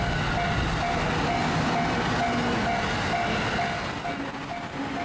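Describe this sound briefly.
Japanese railway level-crossing alarm ringing its rapid, evenly repeated warning tone while trains run past on the tracks.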